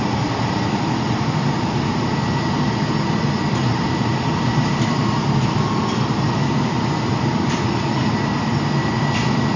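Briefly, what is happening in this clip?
Fire apparatus diesel engines running steadily, with a steady faint whine above the engine drone.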